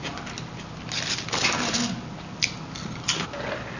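Close-up chewing of a mouthful of veggie sub, with wet mouth sounds and irregular crunchy clicks that grow louder in the middle. There are a couple of sharp clicks near the end.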